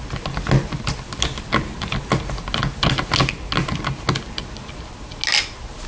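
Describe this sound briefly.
Small Phillips screwdriver turning out a screw from a laptop's plastic screen bezel: an irregular run of light clicks and ticks from the bit and tool.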